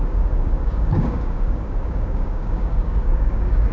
all the mornings of the ... - jan 20 2013 sun